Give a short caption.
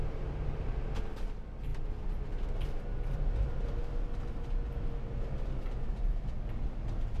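Cab noise of a Mercedes-Benz turbo-diesel motorhome driving on the road: a steady engine drone and road rumble.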